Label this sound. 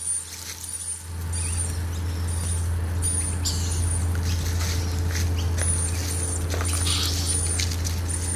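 lorikeet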